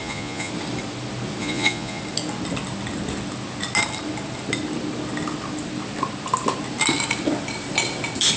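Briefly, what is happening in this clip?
Someone sipping a drink from a wine glass: faint small clicks and sips, quiet for the most part.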